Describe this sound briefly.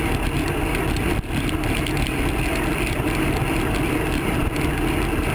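Steady wind buffeting the microphone of a camera on a moving road bike, with tyre and road noise.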